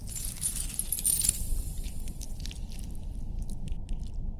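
A dense burst of sharp, high clicking and crackling for about the first second and a half, then scattered single clicks, over a low steady rumble.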